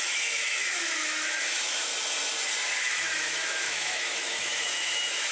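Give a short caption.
Band saw running and cutting through the rubber recoil pad on a wooden rifle stock, trimming off its overhang. A steady loud noise with a faint whine that drifts up and down in pitch as the blade works along the pad.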